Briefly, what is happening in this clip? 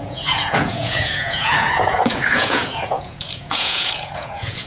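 Domestic chickens clucking in short, irregular calls.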